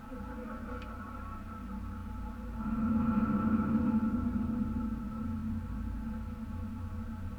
Anyksciai, Lithuania, treetop walking path
massive iron support towers of the treetop walking path. contact microphone recording.
17 October 2015, 11:30